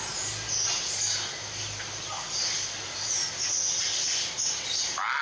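Birds chirping: short high chirps scattered throughout, and one louder, lower call a little after five seconds in.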